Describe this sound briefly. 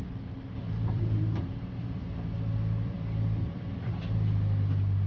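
Excavator diesel engine running and working under load.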